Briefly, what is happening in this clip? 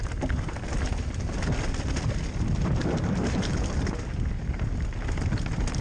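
Mountain bike riding down a rough, rocky dirt trail: tyres rumbling and crunching over stones, with a steady stream of knocks and rattles from the bike, and wind buffeting the helmet-mounted microphone.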